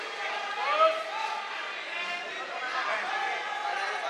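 Spectators chattering in a football stadium stand, many voices overlapping without clear words, with one louder voice calling out about a second in.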